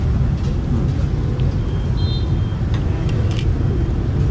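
Steady low rumble of street traffic, with a few light clicks and a brief high squeak about two seconds in.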